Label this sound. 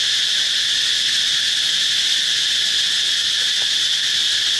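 insects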